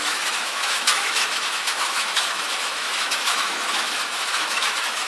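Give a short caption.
Steady rain pattering, a constant hiss thick with small droplet ticks.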